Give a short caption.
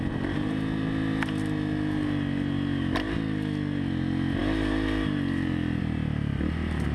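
Dirt bike engine running under load, heard from on board, its pitch rising and falling again and again as the rider works the throttle and shifts gears.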